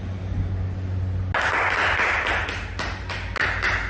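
Rapid hand clapping, about four or five claps a second, starting suddenly about one and a half seconds in. A low steady hum runs underneath.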